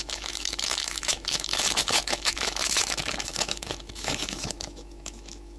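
Pokémon TCG booster pack's foil wrapper being torn open and crinkled by hand, a dense crackle that eases off after about four seconds.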